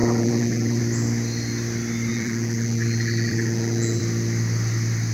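Woodland insects calling: a steady high buzz with short pulsed trills coming and going every second or so, over a steady low hum.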